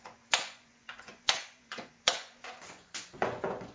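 Pneumatic brad nailer firing three nails, about a second apart, into a wooden cleat, each shot a sharp crack, with small clicks between.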